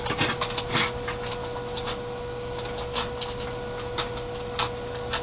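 Irregular light clicks and knocks of hard plastic Transformers toy parts being handled and picked up, the sharpest about half a second in, over a steady hum.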